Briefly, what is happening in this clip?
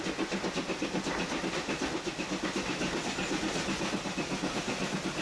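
Steam-hauled passenger train approaching and running past close by: a rapid rhythmic beat with clattering wheels on the rails, growing steadily louder as it nears.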